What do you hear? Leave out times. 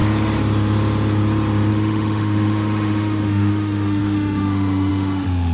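Timberjack 230 skidder's Detroit Diesel two-stroke engine running steadily as the machine drives through snow.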